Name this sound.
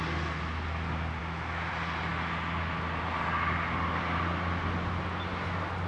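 engine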